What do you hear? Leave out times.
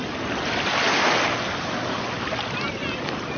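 Shallow sea water washing in small waves.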